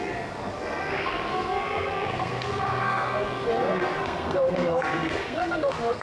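Indistinct voices talking in a large indoor sports hall, with a few short, sharp knocks near the end.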